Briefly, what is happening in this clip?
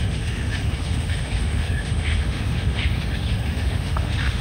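A crowded colony of cormorants and other waterbirds calling.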